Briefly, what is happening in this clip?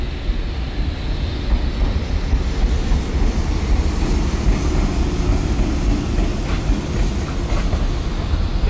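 EH500 electric locomotive hauling a container freight train past.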